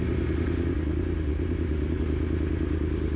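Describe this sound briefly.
BMW S1000RR inline-four sport bike engine running under way.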